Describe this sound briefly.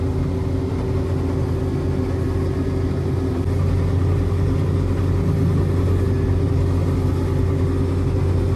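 Combine harvester running steadily while cutting wheat, heard from inside the cab: a constant engine and machinery drone with a low hum.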